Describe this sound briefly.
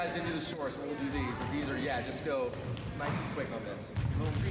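Volleyballs being set and bouncing on a hardwood gym floor, with scattered knocks and short high squeaks from athletic shoes on the court, among overlapping voices in a large gymnasium.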